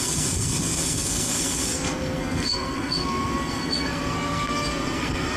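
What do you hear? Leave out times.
Electric multiple unit pulling away from the platform, its traction motors whining in a slowly rising pitch as it gathers speed.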